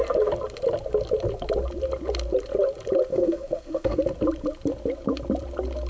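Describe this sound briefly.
Muffled underwater sound picked up by an action camera submerged with a snorkelling spearfisher over a reef: water churning and bubbling, with many irregular clicks and knocks and a steady hum underneath.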